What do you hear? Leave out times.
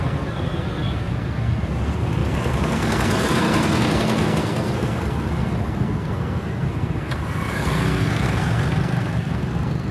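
City road traffic heard from a car: a steady low rumble of engines and tyres.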